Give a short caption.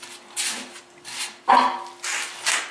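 Hands handling a segmented wooden bowl on a lathe's aluminium jumbo-jaws plate with red rubber bumpers: a run of short rubbing and scraping strokes.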